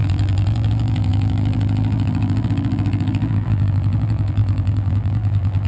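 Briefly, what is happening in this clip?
Cruiser motorcycle engine heard from on board while riding.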